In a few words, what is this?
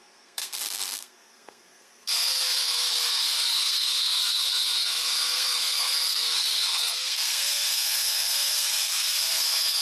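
welder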